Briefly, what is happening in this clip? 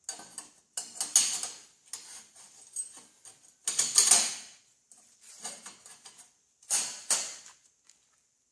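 Round stainless steel bars scraping and clinking against a stainless grille frame as they are pushed by hand through the holes in its rails.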